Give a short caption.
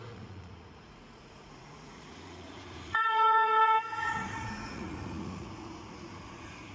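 Fire-brigade rescue ambulance driving out and past.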